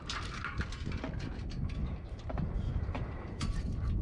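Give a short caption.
Light metal clinks and rattles of stainless sailboat rigging hardware (shackles, pins and the wire forestay) being handled and worked with pliers at the bow fitting.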